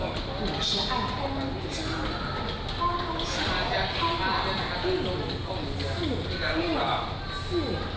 Taitung Station, Taiwan - In the station
Walking In the station